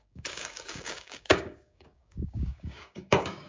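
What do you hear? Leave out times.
Plastic ice-pop wrappers crinkling as the packets are handled and one is torn open.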